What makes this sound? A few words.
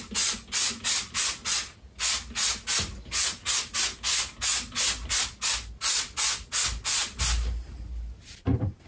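toilet brush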